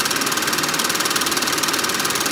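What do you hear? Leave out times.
Home-movie film projector running steadily, an even mechanical whir with a few steady tones in it.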